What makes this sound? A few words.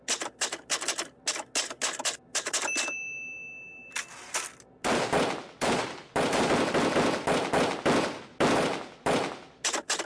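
typewriter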